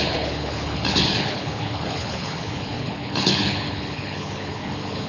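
Electric RC racing buggies with 17.5-turn brushless motors running on an indoor dirt track: a steady background of motors and tyres, with three brief swishes as cars pass close by, near the start, about a second in and about three and a half seconds in.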